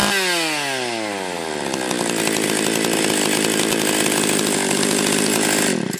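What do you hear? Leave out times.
Stihl 020 two-stroke chainsaw engine running while its carburettor's high and low mixture screws are adjusted.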